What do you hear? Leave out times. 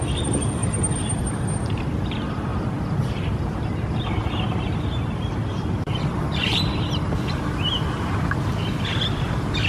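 Outdoor ambience.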